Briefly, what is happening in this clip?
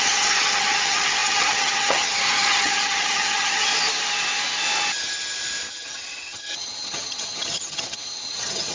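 Cordless drill driving screws into a wooden frame. The motor whine rises and falls with the load, in several runs separated by short pauses, with a few knocks of wood being handled between them.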